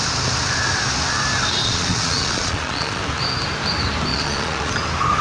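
Steady outdoor background noise with a low hum, and a few short, faint bird calls, most of them a little past the middle.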